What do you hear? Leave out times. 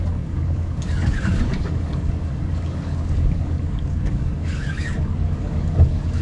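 Steady low wind rumble on the microphone aboard a small boat, with scattered sharp clicks and knocks throughout.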